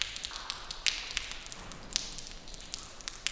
Baggböle kraftverk, Umeå. Raindrops from leaking - Baggböle kraftverk, Umeå. Raindrops from leaking roof#2
Baggböle kraftverk
Recorded inside the abandoned turbine sump whilst raining outside. Drips from leaking roof.
Sweden, 6 May 2011, ~16:00